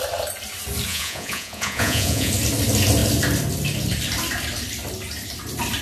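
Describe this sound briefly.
Water sloshing and splashing as a hand works rice in water in an aluminium pot, with pots knocking now and then.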